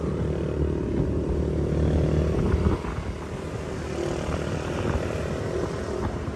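Motorcycle engine running under way, heard from the bike itself. It eases off briefly about three seconds in, then runs steadily again.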